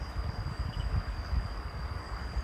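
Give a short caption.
Outdoor field ambience: a gusty low rumble of wind on the microphone under a steady, high-pitched insect trill.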